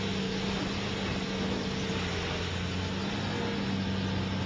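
Caterpillar demolition excavator's diesel engine running steadily, a constant low hum with an even rushing noise over it.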